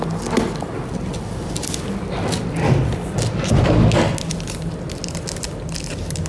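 Soft rustling and small clicks of fingers picking at and peeling paper backing off sticky sand-art boards, with one louder rustle or knock about three and a half seconds in.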